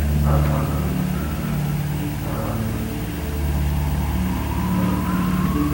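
A low, steady rumbling drone whose low pitches shift every second or so, with a faint high tone gliding in during the second half.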